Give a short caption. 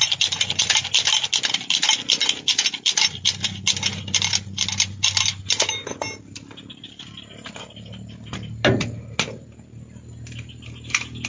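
Hydraulic bottle jack being worked by its steel handle to raise a vehicle's rear axle.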